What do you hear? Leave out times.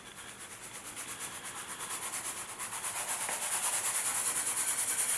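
Fine dry powder shaken from a long-handled scoop and sifting onto clay laid out for treading.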